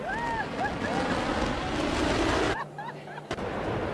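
Distant rushing noise of the New Shepard booster's BE-3 rocket engine firing again for its landing burn, building over the first few seconds and dropping out briefly before returning near the end.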